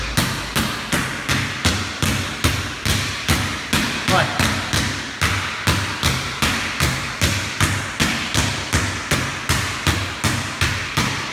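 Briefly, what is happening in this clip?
Two basketballs dribbled together on a wooden floor: a steady, even rhythm of sharp bounces.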